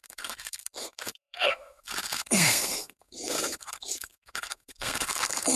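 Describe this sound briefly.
A man's forceful grunting exhales during heavy single-arm dumbbell rows, one with each rep.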